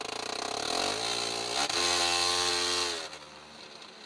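Car engine revving high, with a fast pulsing at first and then a steady high rev held for about a second before it drops away about three seconds in.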